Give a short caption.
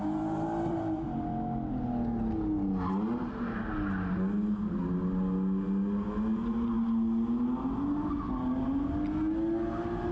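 BMW drift car's engine revving hard, its pitch climbing and dropping again and again as the throttle is worked through a street drift, with tyre squeal from the sliding rear tyres.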